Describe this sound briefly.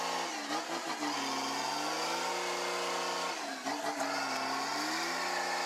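Truck engine running hard under load, its pitch sagging and climbing back again and again as the mud-bogged truck is pushed.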